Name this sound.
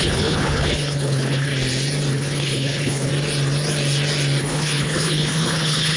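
tractor engine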